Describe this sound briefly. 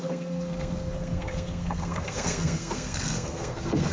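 Water rushing and splashing along the hull of a small dinghy under way.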